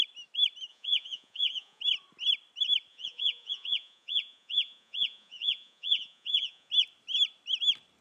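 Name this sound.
chick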